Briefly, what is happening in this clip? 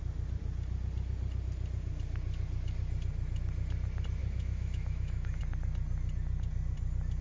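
Avo-turbocharged 2.0-litre flat-four engine of a Toyota GT86 idling steadily.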